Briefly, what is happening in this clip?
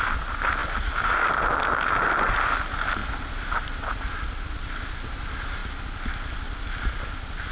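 Inline skate wheels rolling on wet asphalt and wind on an action camera carried by a racing skater: a steady hiss over a low rumble, with occasional clicks of skating strides.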